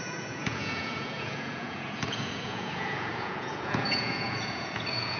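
Basketball bouncing on a hard court floor: three sharp single bounces, roughly a second and a half apart.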